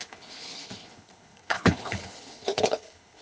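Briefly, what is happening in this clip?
Scattered light clicks and knocks of metal suspension parts and tools being handled at a workbench.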